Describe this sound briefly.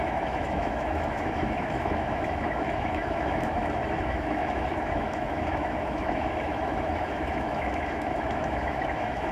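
Steady, muffled rushing of water heard through an underwater camera's housing, with no separate splashes or knocks.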